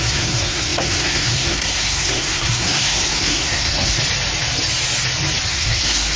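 Fried tempe strips, anchovies and peanuts sizzling in a pan while a spatula stirs and tosses them. A steady sizzle with a few light clicks of the spatula against the pan now and then.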